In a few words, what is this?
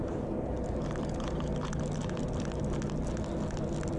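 fishing reel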